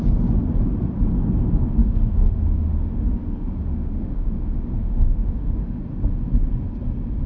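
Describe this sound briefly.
Mini Clubman heard from inside the cabin while driving.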